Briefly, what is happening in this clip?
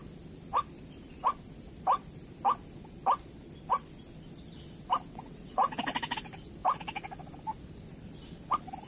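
White-breasted waterhen calling.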